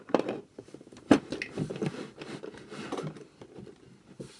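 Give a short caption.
Irregular scraping, rustling and small knocks from objects being handled close to the microphone.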